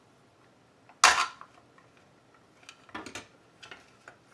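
A screwdriver set down on the workbench with one loud, sharp clatter about a second in, followed by a few lighter knocks and clicks as the plastic earmuff cups are handled.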